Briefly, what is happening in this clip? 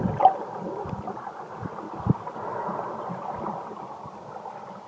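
Muffled, gurgling underwater sound of moving water heard through a phone's sealed waterproof case, with several dull thumps.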